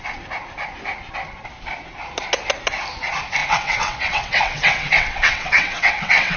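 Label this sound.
dog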